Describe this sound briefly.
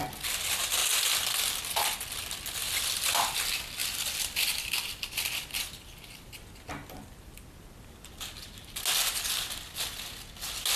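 Dry, papery seed capsules and twigs of golden rain tree branches rustling and crinkling as they are handled and worked into the arrangement, in irregular bursts with quieter gaps between.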